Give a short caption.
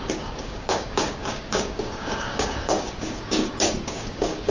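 Shaving brush working soap lather over the face and stubble: faint crackling brush strokes with many small clicks.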